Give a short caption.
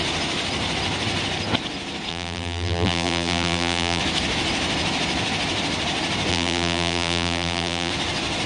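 JCB 3DX backhoe loader's diesel engine working as it digs sand, over the steady rattle of a belt conveyor running alongside. A few knocks early on and dull thuds now and then.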